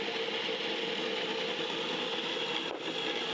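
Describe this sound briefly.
Electric food processor running steadily, mixing butter into finely ground gingersnap crumbs.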